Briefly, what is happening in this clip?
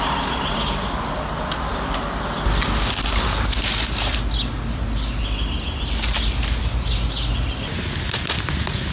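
Small wood fire crackling.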